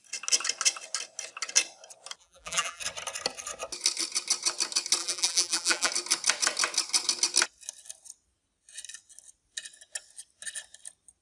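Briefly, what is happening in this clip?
Thin steel blade scraping and prying flaking paint and rust off the corroded iron body of an antique mechanical scale: a run of short metal-on-metal scrapes and clicks.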